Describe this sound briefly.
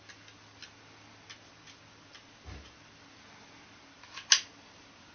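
Light plastic clicks and taps from handling a power strip's opened socket housing and a voltage tester pen.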